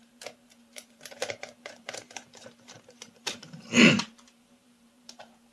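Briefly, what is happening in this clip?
Light clicks and taps of acrylic ant-farm panels and small screws being handled and fitted.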